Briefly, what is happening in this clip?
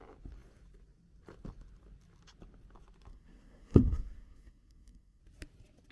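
Leather buckle sandals being handled: metal buckles clinking, and leather and tissue-paper packing rustling and scraping. A few sharp knocks stand out.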